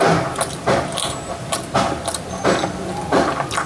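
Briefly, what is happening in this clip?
Close-miked eating of deep-fried puri with chole masala.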